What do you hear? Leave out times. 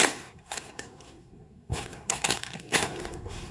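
Crumpled packing paper and plastic packaging crinkling and rustling as they are handled and pulled out of a cardboard box.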